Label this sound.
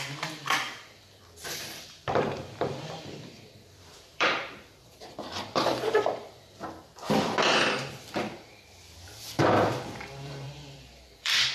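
tools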